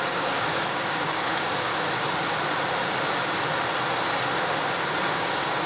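Steady rush of a fast-flowing river running over shallow rapids.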